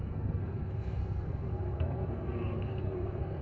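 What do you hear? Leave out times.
A vehicle's engine idling steadily, heard from inside the cab while standing in stopped traffic, with passing traffic around it.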